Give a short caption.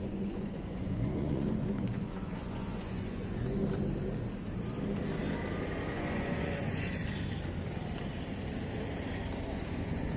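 Pickup trucks and cars driving slowly past on a dirt road, engines running and tyres rolling over the dirt.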